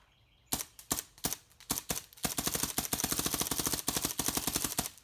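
Planet Eclipse Eclipse Cocker paintball marker firing, freshly rebuilt and shooting well. About half a second in come several single shots, then a rapid even string of shots for about two and a half seconds.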